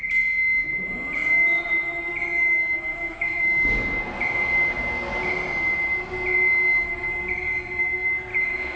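Genie GS-2632 electric scissor lift raising its platform: the hydraulic pump motor whines, rising in pitch about a second in and then running steadily, while the motion alarm beeps about once a second. A brief low thump comes about three and a half seconds in.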